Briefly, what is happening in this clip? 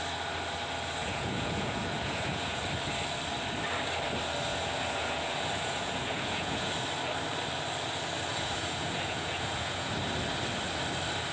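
Caterpillar D8R bulldozer's diesel engine running under load as its blade pushes soft earth, a loud, steady drone.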